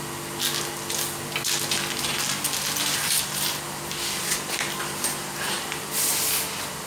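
Kitten scuffling on a hard tile floor as it grabs and kicks a small toy mouse: irregular scratchy rustles and light taps of paws and claws, over a faint steady hum that fades partway through.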